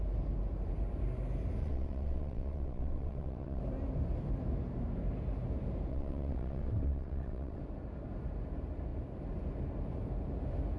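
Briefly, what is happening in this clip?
Steady low rumble of a car's engine and tyres on the road, heard from inside the cabin at highway speed.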